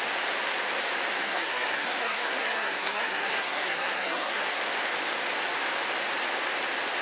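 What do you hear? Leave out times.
Steady rain falling, an even hiss that holds unchanged throughout.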